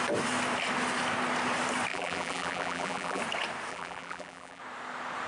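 Solo canoe paddle strokes: a few sharp knocks and splashes, over steady wind noise on the microphone. The overall noise dips briefly near the end.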